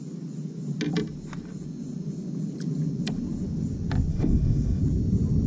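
Fishing reel being cranked to bring in a small hooked redfish: a low rumble with several sharp clicks and knocks, growing louder about four and a half seconds in.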